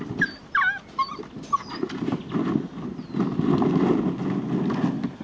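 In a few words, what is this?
puppy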